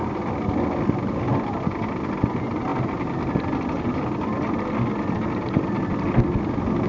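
Pedal-powered cycle monorail car rolling along its elevated rail: a steady rumble with scattered light clicks and knocks from the car and track.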